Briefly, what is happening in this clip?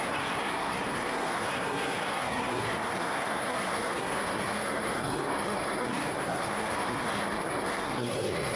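Kawasaki 650SX stand-up jet ski's two-stroke twin engine running at a steady speed, its drone unchanging in pitch.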